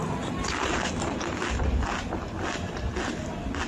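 A whole pani puri, its crisp fried shell filled with spicy water, crunching as it is bitten in the mouth about a second in, followed by wet chewing with small crackles that gradually thin out.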